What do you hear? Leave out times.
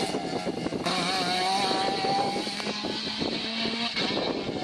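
Rally car engine at full throttle, its pitch climbing and dropping through gear changes.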